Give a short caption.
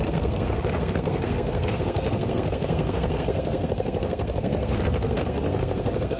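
Fishing boat's engine running under way: a loud, steady, rapid chugging.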